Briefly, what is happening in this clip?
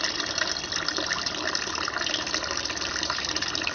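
Water running steadily, a continuous splashing flow.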